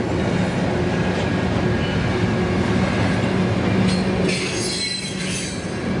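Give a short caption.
Loaded double-stack intermodal well cars rolling past with a steady rumble of steel wheels on rail. High-pitched wheel squeals come and go.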